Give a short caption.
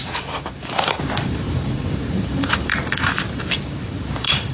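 Small plastic clicks, taps and short rustles as small clear plastic jars of tiny beads are picked up and handled.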